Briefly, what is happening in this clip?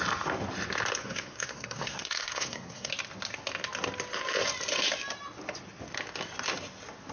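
Plastic wrapping crinkling and rustling in irregular bursts as it is cut with scissors and peeled off a frozen whole chicken.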